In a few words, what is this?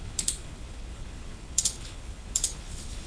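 computer mouse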